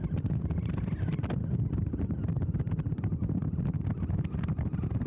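Wind buffeting the microphone of a camera mounted on the roof of a moving car, a continuous low rumble that flutters rapidly, with the car's road noise beneath it.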